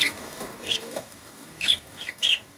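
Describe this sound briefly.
Budgerigars chattering and warbling.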